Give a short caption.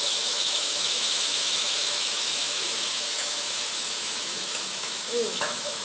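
Blended chili, shallot and garlic spice paste sizzling steadily in hot oil, with occasional light taps of a spatula scraping the bowl against the pan.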